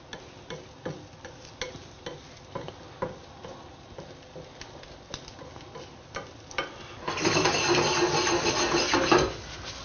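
Wooden spatula stirring and scraping a frying egg mixture in a nonstick pan, with light clicks and taps against the pan over a soft sizzle. About seven and a half seconds in, the sizzle grows louder for some two seconds and then drops off suddenly.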